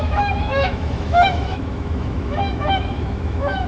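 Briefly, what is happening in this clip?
A flock of geese flying over, honking many times.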